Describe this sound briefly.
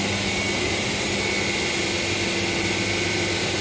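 Wohlenberg Golf 18 bookbinding line running steadily, with its gathering stations and conveyors making a continuous mechanical hum under a steady high tone.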